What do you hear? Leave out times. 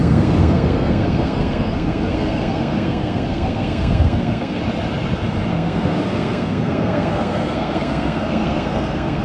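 Locomotive-hauled Alex regional express train with blue-and-white passenger coaches passing close by, a steady rumble of wheels on rail.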